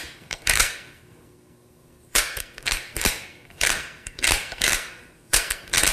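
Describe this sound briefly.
The lever action of a Tristar LR94 .410 shotgun being cycled open and shut several times, the aluminium-receivered action giving sharp metallic clacks in quick groups of two or three, with short pauses between strokes.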